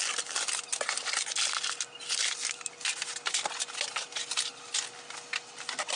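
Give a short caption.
Hand unboxing of a printer: cardboard box and packing handled with many irregular clicks, knocks and scrapes.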